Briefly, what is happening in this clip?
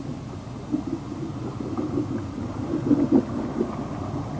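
A low, rough rumbling noise with no steady pitch, swelling and easing several times.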